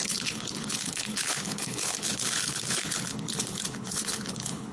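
Wrapper of a baseball-card pack being torn open and crumpled: dense crinkling and crackling that dies down near the end.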